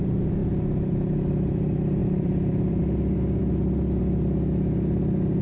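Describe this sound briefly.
The nine-cylinder Pratt & Whitney R-1340 Wasp radial engine of a North American Harvard running steadily in flight, heard loud from inside the cockpit.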